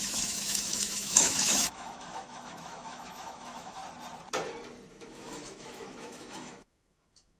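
Running water: loud for about two seconds, then quieter and steady, with a sharp knock about four seconds in, and cutting off suddenly.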